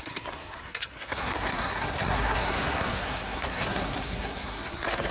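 Chukar partridges calling, over a low wind rumble on the microphone and a few sharp clicks.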